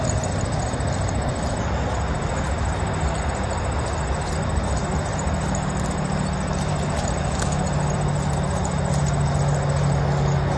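Steady low outdoor background noise, with a faint low drone that comes in about two and a half seconds in and fades out shortly before the end.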